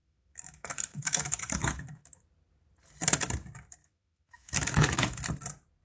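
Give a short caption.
A chipmunk's claws scrabbling and clicking on the inside of a clear plastic PET bottle as it climbs, in about a dozen short bursts of rapid clicks with pauses between them.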